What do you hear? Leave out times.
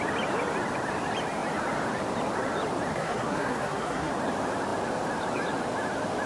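A flock of waterbirds calling over a steady background hiss, a dense chorus of overlapping calls.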